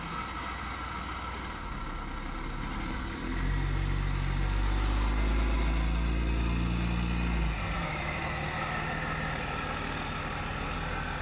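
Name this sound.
truck engine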